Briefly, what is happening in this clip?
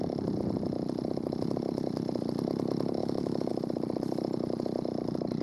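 A 1970s Solo 616 VA two-stroke chainsaw idles steadily with the chain not cutting.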